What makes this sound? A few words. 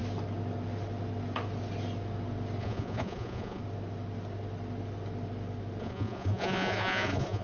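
immersion blender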